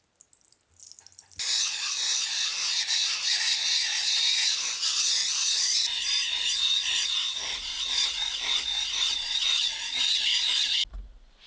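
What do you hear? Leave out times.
Japanese sashimi knife blade being stroked back and forth on a wet whetstone, a steady gritty scraping.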